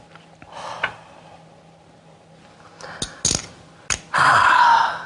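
A person sighing heavily near the end, after a softer breath about half a second in. A few sharp clicks of poker chips come just before the sigh.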